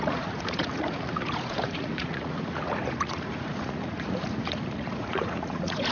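Kayak paddle strokes in lake water: the blade dipping and pulling, with irregular small splashes and drips over a steady water wash.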